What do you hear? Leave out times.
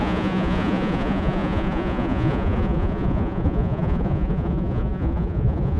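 Kawasaki KX250F four-stroke single-cylinder dirt bike engine revving hard and rising and falling in pitch as the rider works the throttle and gears around a motocross track, loud throughout.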